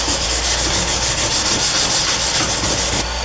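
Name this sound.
hand rubbing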